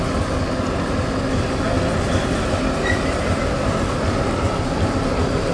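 Steady low rumble of a small passenger boat's motor running as the boat moves across the lake, mixed with wind buffeting the microphone.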